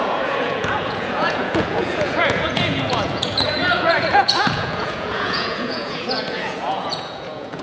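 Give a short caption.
Basketball game in a gym: many spectators' voices talking and calling out, with sharp knocks of a basketball bouncing on the hardwood court, all echoing in the hall.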